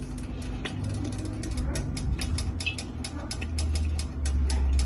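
Rapid, even clicking, about six clicks a second, over a low steady hum.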